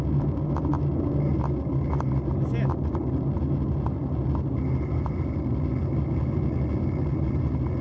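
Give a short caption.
Wind buffeting the microphone and bicycle tyres rolling over a packed-gravel road while riding, a steady low rumble.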